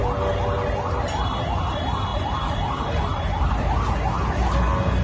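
Emergency vehicle siren in a fast yelp: a rising sweep repeated about two and a half times a second. It stops about four and a half seconds in, over a low traffic rumble.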